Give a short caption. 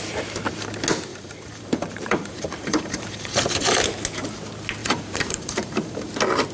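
Hose clamp pliers gripping and squeezing the spring clamp on the upper radiator hose: scattered metal clicks and small knocks with light handling noise.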